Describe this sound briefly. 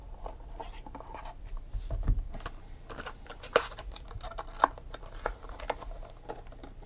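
Hands opening a foil-wrapped trading-card pack and handling the cards: rustling and scraping of wrapper and card stock, with many scattered sharp clicks and taps as the cards are flicked, stacked and set down.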